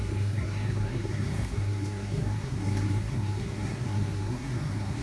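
A kitten purring: a low, steady rumble that swells and eases every second or so.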